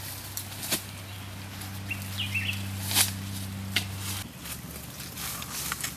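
Footsteps and rustling in dry bamboo leaves, scattered crackles as people shift about on the leaf-covered ground, over a low steady hum that cuts off about two-thirds of the way through.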